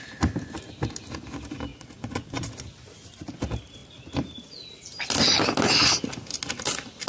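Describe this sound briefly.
Small clicks and scrapes of a nut and lock washer being fitted by hand onto a bolt through a steel brace and wooden handle.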